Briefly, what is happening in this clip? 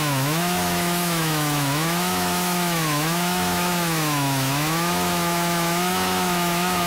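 Chainsaw engine at extreme, distorted loudness.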